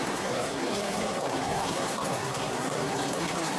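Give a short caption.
Steady rain falling.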